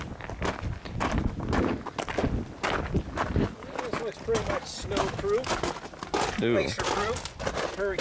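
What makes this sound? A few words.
footsteps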